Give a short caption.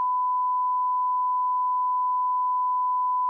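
Television broadcast test tone played with a colour-bar test card: one steady, pure beep at a single pitch.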